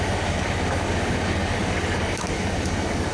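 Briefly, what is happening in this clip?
Vehicle engine idling with a steady low hum, under the rolling noise of the tail end of a freight train of tank cars passing the crossing.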